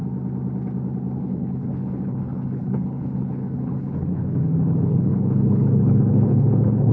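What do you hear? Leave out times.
A car engine heard from inside the cabin while driving.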